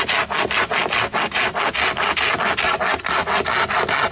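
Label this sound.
hand saw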